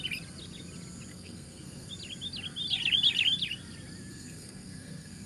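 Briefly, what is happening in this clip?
Sooty-headed bulbuls calling in short bursts of quick chattering notes.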